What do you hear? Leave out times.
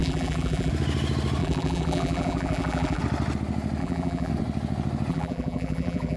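Single-cylinder diesel engine of a homemade mini tractor running with a steady, fast chug.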